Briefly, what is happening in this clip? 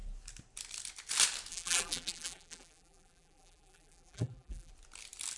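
Foil trading-card pack wrappers tearing and crinkling in repeated bursts as packs are opened and the cards handled. About three short knocks come through along the way.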